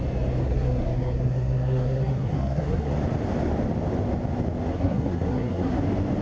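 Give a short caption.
Wind rushing over a helmet-mounted camera while riding a BMW R1200GS, with the bike's boxer twin engine rising and falling in pitch several times as it accelerates and eases off through the bends.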